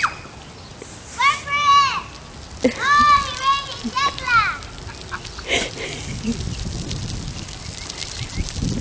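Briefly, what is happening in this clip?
Children squealing in short high-pitched cries, two or three at a time, several times over, above a steady hiss of water spray from a lawn sprinkler.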